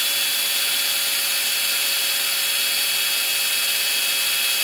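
Power drill running at a steady speed, spinning a nitro engine crankshaft against a sanding sponge to bevel a hard edge on the crank: a steady motor whine over a sanding hiss. It cuts off suddenly at the end.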